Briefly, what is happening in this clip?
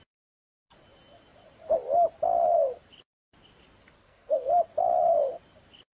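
Spotted dove cooing.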